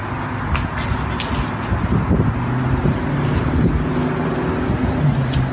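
A motor vehicle's engine running, a low steady hum that steps up in pitch and gets stronger near the end. Two dull knocks come in the middle.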